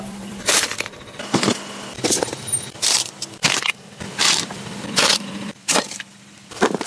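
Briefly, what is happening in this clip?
Handling noises of bottles, jars and packaging: a run of sharp clicks and knocks.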